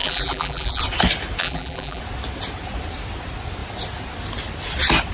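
Tarot cards being handled and shuffled: a few scattered soft card clicks, then a quick run of card snaps near the end.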